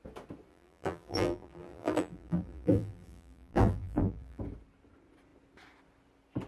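Irregular knocks and clunks, the loudest about three and four seconds in: a door in a travel trailer's bathroom being opened and handled, with steps on the floor.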